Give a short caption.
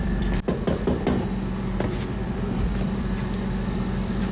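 A steady low motor hum, like an engine or generator running nearby.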